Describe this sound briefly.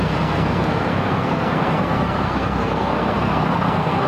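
Steady low rumble of distant motor noise, unchanging throughout, with a few faint clicks.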